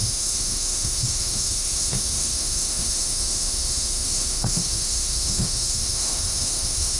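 Steady high-pitched insect chorus with a faint regular pulse, with a few faint knocks from work at the wooden hand baler near the middle.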